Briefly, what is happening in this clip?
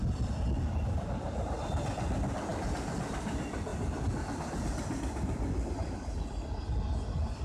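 Freight train of autorack cars rolling past: the loud, steady noise of steel wheels running on the rails.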